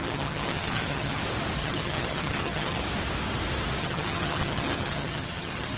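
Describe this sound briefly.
Galgamaç Waterfall, a two-tiered fall of about 20 m plunging into its rock pool: a steady, noisy rush of falling water.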